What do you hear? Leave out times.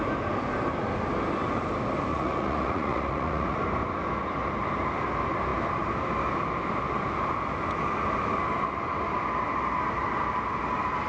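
Alstom NS-93 rubber-tyred metro train running along the platform with a loud, steady din.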